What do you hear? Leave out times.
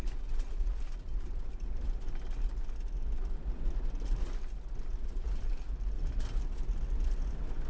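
Camper van driving on a paved road: a steady, deep rumble of engine and tyre noise, heavy in the low end.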